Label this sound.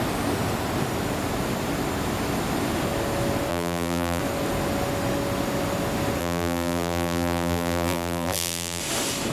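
beam saw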